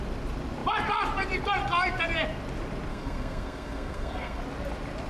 Berlin, Hermannstrasse - following a madman
walking along the street into the subway station and following a mad guy who was stopping every once in a while and shouting at the top of his lungs towards unspecified direction. he got on the train and rode away but i could still see him shouting in the car, waving his hands and scaring the hell out of the other passengers.
Berlin, Germany, 30 May 2015, 14:57